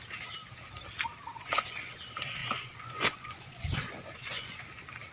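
Insects keeping up a steady, high-pitched drone on two constant tones, with a few soft footstep crunches on dry leaves and palm fronds.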